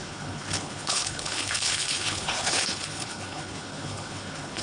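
Hot sunflower-type cooking oil sizzling in a frying pan as fried çiğ börek are lifted out with tongs. The sizzle swells and crackles louder from about a second in until about three seconds in, then settles back to a steady hiss.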